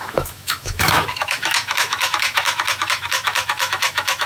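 A rapid, even run of sharp mechanical clicks, about seven a second, like a ratchet, starting about one and a half seconds in, with a few scattered clicks before it.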